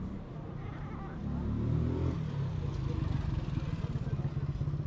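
Orange tabby cat purring close up as it is stroked: a steady, rapidly pulsing low rumble that grows louder about a second in, the sign of a content cat.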